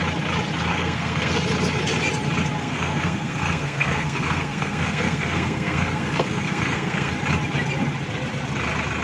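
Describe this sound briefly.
Sonalika 47 tractor's diesel engine running steadily as the tractor drives, heard close up from on board.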